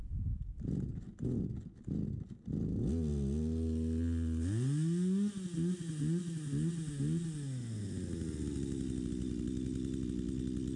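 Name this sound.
chainsaw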